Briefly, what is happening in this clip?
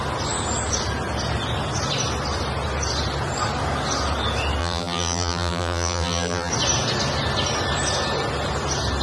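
Many birds chirping and calling in the trees over a steady low background noise of open grounds.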